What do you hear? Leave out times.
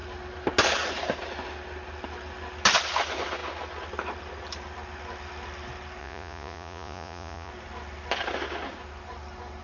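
Break-action shotgun fired at clay targets.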